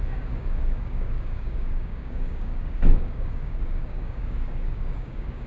Minquan E. Rd., Taipei City - Traffic Sound
Night walk in the road, Traffic Sound
Please turn up the volume
Binaural recordings, Zoom H4n+ Soundman OKM II